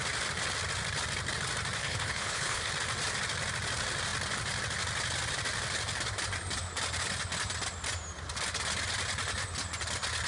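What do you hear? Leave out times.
Radial aircraft engine turning its propeller, running steadily.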